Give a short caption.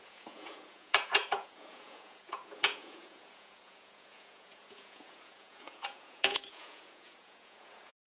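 A keyed Jacobs-style drill chuck being worked by hand: irregular metallic clicks and clinks as the chuck key turns the geared collar and tools are put into and taken out of its jaws.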